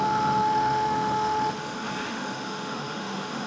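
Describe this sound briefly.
Handheld craft heat gun running steadily with a blower whine, drying wet paint on a paper journal page.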